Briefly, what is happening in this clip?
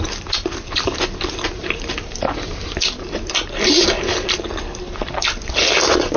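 Close-miked eating sounds of fish curry and rice eaten by hand: wet chewing and squishing with small crunches and clicks. There are about five louder smacks.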